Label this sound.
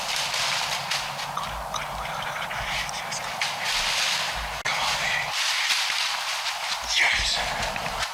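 deer footsteps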